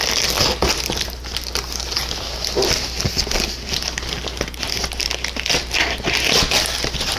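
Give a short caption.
A cardboard shipping box being torn open by hand: irregular ripping and crinkling of its flaps and tape.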